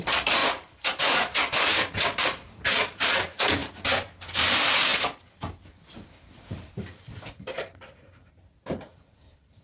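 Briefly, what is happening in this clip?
Scraping and rubbing from hand tile-setting on a wall: ceramic tiles worked into adhesive and fitted with leveling clips.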